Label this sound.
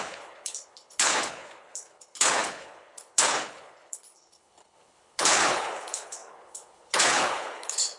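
pistol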